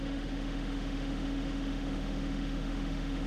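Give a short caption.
John Deere 1025R compact tractor's three-cylinder diesel engine starting and running at a steady speed.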